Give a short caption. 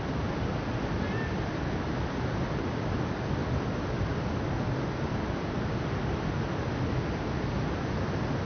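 Mountain stream rushing over rocks in a small cascade, a steady, even sound of running water that starts suddenly.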